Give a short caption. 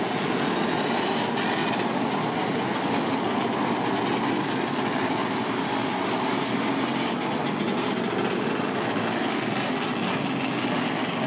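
A pack of 125cc winged micro sprint cars racing together, their small high-revving engines blending into one steady, loud drone.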